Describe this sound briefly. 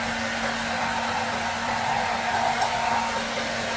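Handheld hair dryer running steadily while drying a wet dog's fur: a steady rush of air with a constant motor hum and whine.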